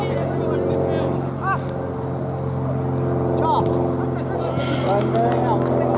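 A steady, low engine drone with several pitched lines, with brief shouts from players on a football pitch over it.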